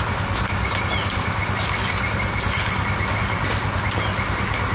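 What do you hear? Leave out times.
Chewing of crispy breaded fried chicken.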